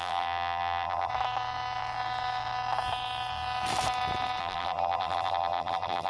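Analog TV sound from a portable set on a weak, distant UHF signal: a steady harsh buzz made of many evenly spaced tones, the sync buzz typical of analog TV sound on a weak signal, with a short crackle about three and a half seconds in.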